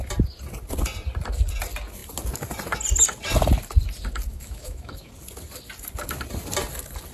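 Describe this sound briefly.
Blue jays and a red-headed woodpecker feeding at a platform feeder: irregular soft taps and knocks of beaks pecking at seed and birds hopping and landing on the tray.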